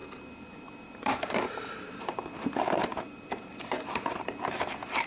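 Cardboard phone packaging being handled: near silence at first, then from about a second in a run of scattered light clicks, taps and rustles of cardboard and plastic parts.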